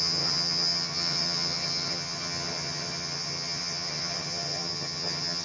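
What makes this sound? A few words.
drilling rig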